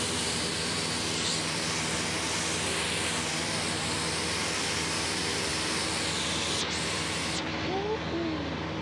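Steady in-cabin drone of a light high-wing airplane's engine and propeller in flight, an even rush of noise with a constant engine hum under it. A few brief gliding squeaky tones come in near the end.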